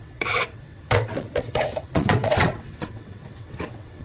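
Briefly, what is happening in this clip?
Chopped onion and green chillies being scraped off a wooden chopping board into a bowl: irregular scrapes and knocks of wood against the bowl.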